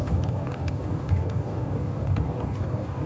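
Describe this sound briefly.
Cummins ISL9 six-cylinder diesel of a 2011 NABI 40-SFW transit bus, heard from on board: a steady low rumble with frequent rattles and clicks from the body.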